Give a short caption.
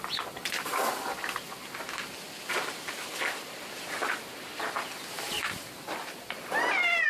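Domestic tabby cat meowing.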